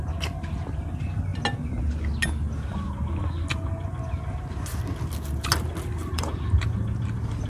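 Eating sounds: scattered sharp clicks of a metal spoon against a plate, with chewing, over a low steady rumble.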